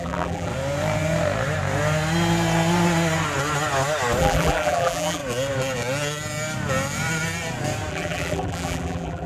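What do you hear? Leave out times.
Dirt bike engine revving hard as the bike climbs past on a rough trail. The pitch rises and falls quickly with the throttle.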